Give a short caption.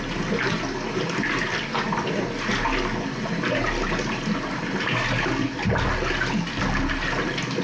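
Water sloshing and splashing in a small bath basin as a wet Papillon puppy is rinsed by hand, with irregular splashes throughout.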